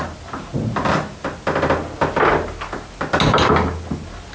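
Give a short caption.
Irregular knocks, scrapes and clatter from handling the plastic and metal parts of a gaming chair as the seat and its mechanism are worked on, in a dozen or so short bumps.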